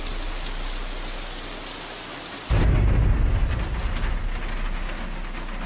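Deep booming impacts, each dying away into a long rumbling, rain-like rush, like thunder. One hits about two and a half seconds in and another right at the end, over a steady low hum.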